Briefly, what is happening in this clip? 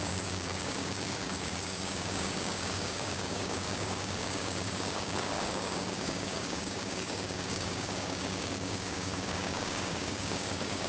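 Ultrasonic bath running with a glass bottle of powder slurry in its water: a steady hum of evenly spaced low tones under a hiss, with a thin high-pitched whine on top.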